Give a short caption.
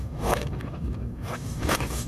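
3D puzzle pieces being handled and fitted together: irregular small clicks and scrapes.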